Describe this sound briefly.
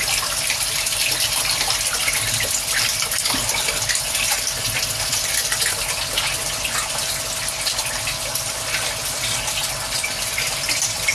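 Water pouring steadily into a koi tank from a return pipe.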